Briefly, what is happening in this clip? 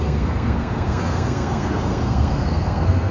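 Road traffic going by on a nearby street: a steady, low rumble of engines and tyres.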